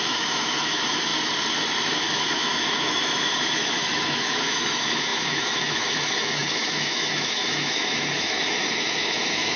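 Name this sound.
pickup engine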